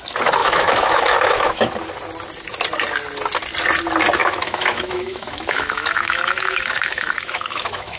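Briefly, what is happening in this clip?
Kitchen tap running into a stainless steel sink, the water splashing over squash blossoms and leaves as they are rinsed by hand in a foil tray.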